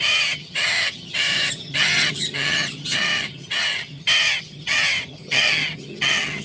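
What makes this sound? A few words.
parakeet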